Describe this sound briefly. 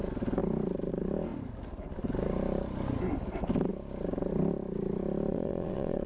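KTM 690 big-bore single-cylinder engine running on a trail ride, its pitch rising and falling as the throttle is opened and closed, with brief dips where it is backed off.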